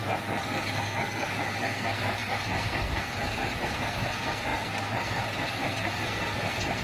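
Stone crusher plant running: a steady engine drone with dense mechanical noise over it, unbroken throughout.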